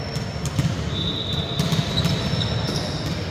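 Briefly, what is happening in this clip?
Volleyballs being hit and bouncing on a gym floor: several sharp slaps and thuds.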